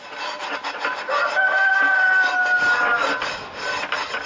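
Steel wool scrubbing a wet Wagner cast iron skillet in short repeated strokes. A rooster crows once, a long call of about two seconds starting just over a second in, the loudest sound here.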